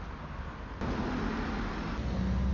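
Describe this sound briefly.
Street traffic.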